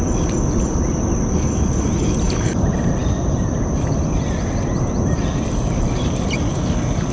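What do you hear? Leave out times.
Steady high-pitched drone of insects in the mangroves, over a constant low rumble of noise.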